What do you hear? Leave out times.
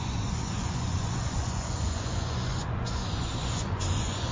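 Aerosol spray paint can hissing in long sprays with short breaks between them.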